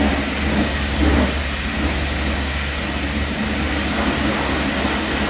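Engine of a lifted UAZ off-road truck running steadily at a low idle, with an even hiss over it.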